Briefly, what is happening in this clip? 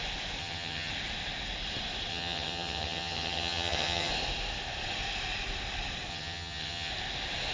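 Small waves breaking and washing up a sandy beach.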